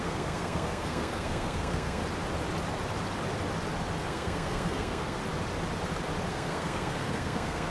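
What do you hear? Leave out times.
Rocky mountain waterfall: water pouring over rocks in a steady, unbroken rush.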